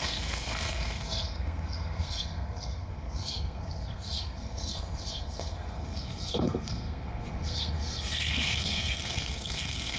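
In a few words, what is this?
water splashing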